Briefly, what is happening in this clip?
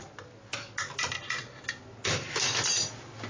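Steel spoon stirring and scraping pearl millet seeds in a stainless steel pan, the seeds rattling against the metal as they are gently warmed.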